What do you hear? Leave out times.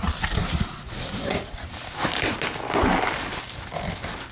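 Clear plastic wrapping crinkling and rustling as a wrapped glass tumbler is handled and unwrapped, with scattered sharp clicks and clinks.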